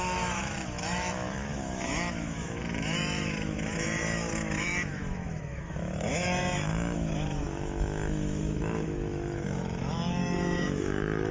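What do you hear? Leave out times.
Small 50cc two-stroke motocross bike engines racing round a dirt track, their pitch rising and falling again and again with the throttle.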